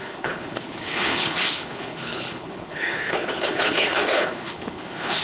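A man lapping and slurping water from a paper plate with his mouth, in quick wet runs, with a single faint click about half a second in.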